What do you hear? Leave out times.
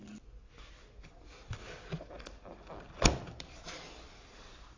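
Paper rustling as a manual and service card are slid out of a paper envelope and handled.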